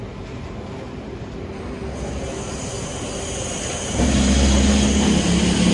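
Vintage Sydney single-deck electric train with camshaft-controlled traction motors pulling away from the platform: steady motor hum and whine, louder about two seconds in and sharply louder about four seconds in as the powered cars pass close by.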